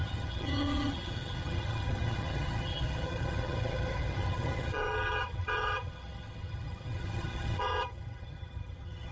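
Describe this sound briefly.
Car horns honking again and again in short blasts in a stalled jam of cars, over the low rumble of idling engines.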